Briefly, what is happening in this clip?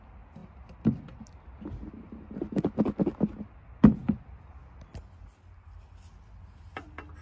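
Clear plastic Sistema food container with dressed lettuce being handled and shaken: a sharp knock.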